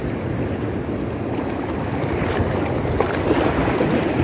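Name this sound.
ocean waves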